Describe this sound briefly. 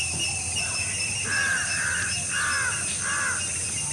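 Outdoor bird ambience.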